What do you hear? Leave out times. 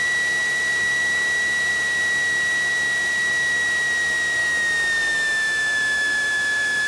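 Steady high electrical whine from the Cessna 172's alternator, picked up in the intercom recording.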